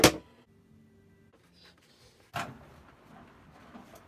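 A single sharp thump a little past halfway, followed by a few faint knocks and handling noises in an otherwise quiet room.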